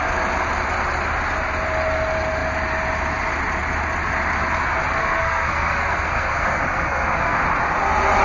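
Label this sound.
traffic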